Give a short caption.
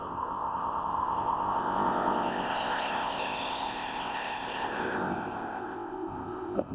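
Amtrak Keystone passenger train running through the station at speed behind a trailing ACS-64 electric locomotive.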